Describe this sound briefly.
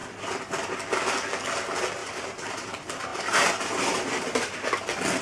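Tissue paper and shredded paper filler rustling and crinkling as a cardboard box is unwrapped by hand, with small clicks and handling knocks.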